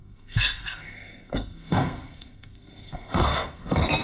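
Heavy cast turbine housing of a Holset HE351 turbo being handled and set down on a metal-topped workbench. It gives a few dull knocks, the sharpest a little under two seconds in.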